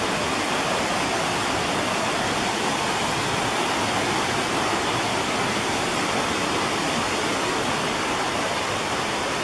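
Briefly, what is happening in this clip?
Creek whitewater cascading over small waterfalls, a steady rush of water.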